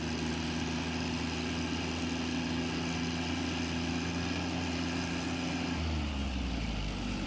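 The 18 hp three-cylinder Yanmar gasoline engine of a 1988 John Deere 322 garden tractor running steadily while driving. About two-thirds of the way through, its note drops and settles at a lower speed.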